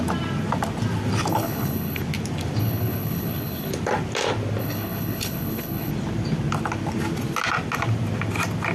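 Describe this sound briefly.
Hard plastic being handled: a toy train's battery compartment, with a few short sharp clicks and taps spread through.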